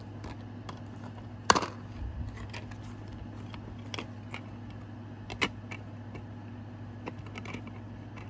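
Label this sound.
DVD case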